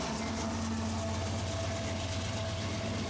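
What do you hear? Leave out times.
Ferrosur diesel freight locomotive sounding its multi-chime air horn for a grade crossing, in several blasts with short breaks.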